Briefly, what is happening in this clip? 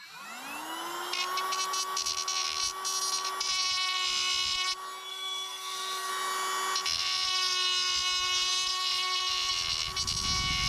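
Small electric power tool's motor spinning up from a stop to a steady high whine. It runs under varying load.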